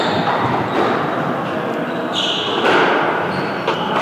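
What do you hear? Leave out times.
Squash rally.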